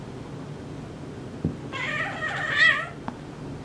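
A domestic cat's drawn-out cry, about a second long with a wavering pitch, given mid-scuffle while two cats wrestle. A light knock comes just before and just after it.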